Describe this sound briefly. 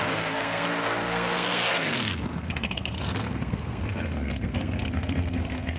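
Drag cars' V8 engines at full volume.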